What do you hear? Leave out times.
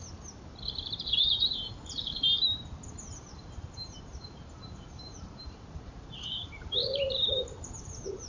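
Woodland birdsong: small birds chirping in short, scattered phrases.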